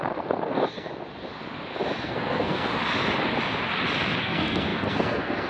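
Airbus A350-900 jet engines running as the airliner lands, mixed with wind buffeting the microphone.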